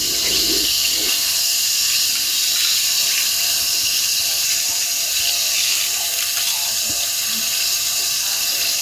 Sound effects > Natural elements and explosions
WATRFizz-Samsung Galaxy Smartphone, MCU Antacid, Tablet, Drop, Fizz Nicholas Judy TDC
An antacid tablet drop with a plop and fizzing.
antacid, drop, fizz, Phone-recording, plop, tablet